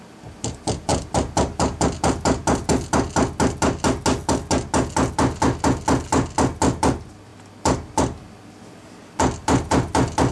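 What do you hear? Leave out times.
A hammer tapping on a screwdriver held against the fuel pump module's lock ring, driving the ring round into its locked position on the fuel tank.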